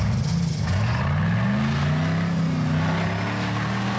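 Rock-race buggy engine revving hard under load as it climbs a rocky slope, its pitch rising over about a second and a half and then holding high.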